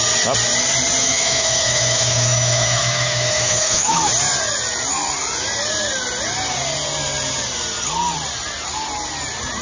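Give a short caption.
WLtoys V666 quadcopter's motors and propellers whining in flight, the pitch sliding up and down as the throttle changes.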